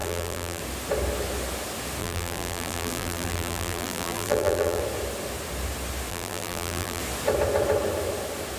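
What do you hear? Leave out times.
Steady rushing noise, like a waterfall or rain ambience.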